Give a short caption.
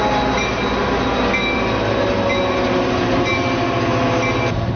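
Metra diesel locomotive and bilevel passenger cars approaching and passing, the engine running loudly as it nears, with several tones sliding slowly down in pitch as it goes by. A bell rings at a steady beat while the locomotive passes.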